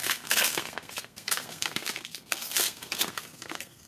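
Paper envelope crinkling and rustling as it is opened and its contents are pulled out by hand, in a string of short crackly strokes that thin out near the end.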